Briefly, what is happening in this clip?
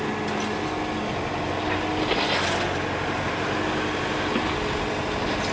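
Volvo EW140C wheeled excavator working steadily, its diesel engine and hydraulics running as the ditch-cleaning bucket grades gravel.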